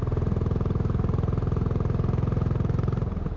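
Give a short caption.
Yamaha SR400's single-cylinder four-stroke engine through a Goods tapered cone slip-on muffler, running under way.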